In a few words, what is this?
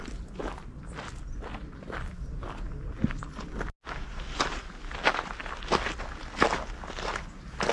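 footsteps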